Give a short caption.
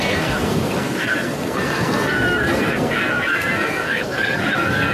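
A flock of seagulls calling.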